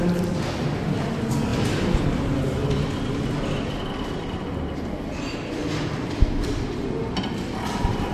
Prague, Czech Republic - Lucerna Passage
sound situation inside the Lucerna Palace passage system